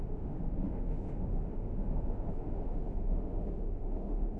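Steady low rumble of a Tyne and Wear Metro train running, heard from inside the carriage, with a few faint clicks.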